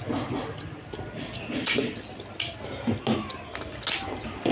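Close-miked eating sounds of rice congee eaten by hand: about five sharp, wet mouth smacks and clicks, spaced well under a second apart, starting about two seconds in.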